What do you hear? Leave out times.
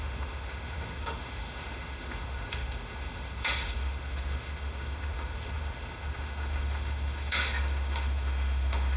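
Metal spoon clinking and scraping against a stainless steel pot as boiled beef chunks are lifted out and dropped into a wok of simmering sauce: a handful of sharp, scattered clinks over a faint sizzle and a low steady hum.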